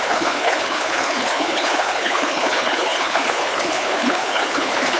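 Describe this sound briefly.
Small taiga river running steadily over stones: an even, continuous rush of flowing water.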